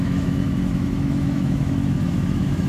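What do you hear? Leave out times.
Motorcycle engine running steadily.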